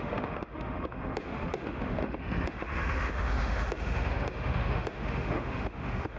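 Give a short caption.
A firework cake firing shot after shot.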